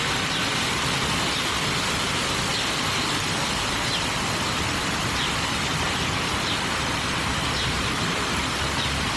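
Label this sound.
bird chirps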